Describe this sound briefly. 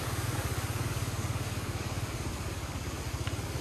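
Motorcycle engine running steadily while riding, its rapid firing pulses under a constant rushing noise.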